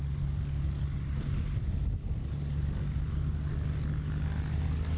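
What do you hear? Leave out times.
Cessna 172D's six-cylinder Continental O-300 engine and propeller running.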